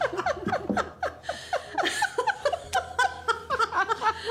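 Two women laughing together, in many short repeated bursts.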